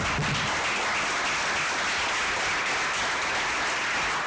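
Audience applauding: loud, steady clapping from many hands, some of them close by.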